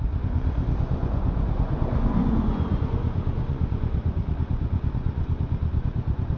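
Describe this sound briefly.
Motorcycle engine running on the road, fading in from silence.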